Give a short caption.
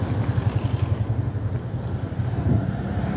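A road vehicle on the move: steady, fluttering low engine and road rumble, with wind on the microphone.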